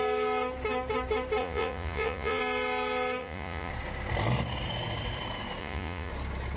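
Truck air horns blasting a quick run of notes at a few different pitches for about four seconds, then stopping, leaving a heavy diesel engine idling with a low rumble.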